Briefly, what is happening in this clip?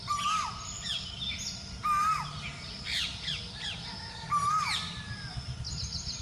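Asian koel calling.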